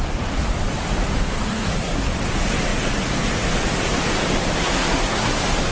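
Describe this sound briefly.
Rough Atlantic surf: waves breaking and foaming onto the beach in a continuous, rising and falling wash. Wind buffets the microphone with a steady low rumble.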